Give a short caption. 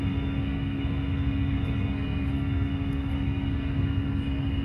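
Airbus A320 cabin noise beside the wing-mounted jet engine during the climb-out: a steady, unchanging engine rush with a constant hum and several steady high whining tones.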